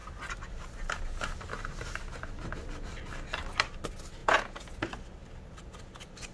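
Paper edges being distressed: a series of short, irregular scraping strokes along the paper's edge, with one louder stroke about four seconds in.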